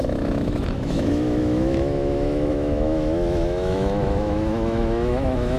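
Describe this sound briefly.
KTM motocross bike's engine heard on board from the rider's helmet, revving up and falling off again and again as it is ridden around the track.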